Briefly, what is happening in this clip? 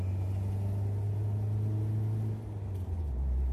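Car engine heard from inside the cabin while driving, a steady low drone.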